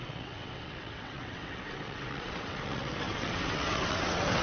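Airbus A350-941 airliner on short final approach, its Rolls-Royce Trent XWB jet engines making a steady rushing noise that grows louder over the last couple of seconds as the aircraft draws near.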